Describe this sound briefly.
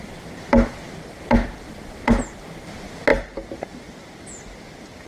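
Firewood being split by hand.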